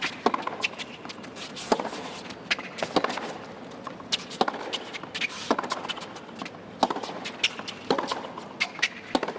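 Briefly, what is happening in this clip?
Tennis rally.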